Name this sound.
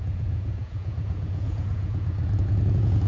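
car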